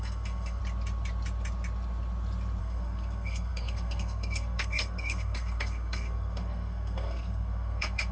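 Food frying in oil in a pan on a stovetop burner, with small irregular crackles and pops over a steady low hum; a sharper click comes about five seconds in.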